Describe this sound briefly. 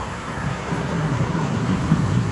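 2003 GMC Envoy engine idling steadily, heard close up from the open engine bay, with light valve-train and cooling-fan noise.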